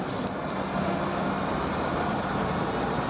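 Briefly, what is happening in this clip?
Diesel engine of a MAN concrete mixer truck running steadily as the truck pulls forward, with a low, even drone.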